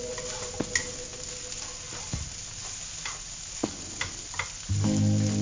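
Rice and scrambled egg sizzling in a hot nonstick wok while a wooden spatula tosses and presses them, giving irregular scrapes and taps against the pan.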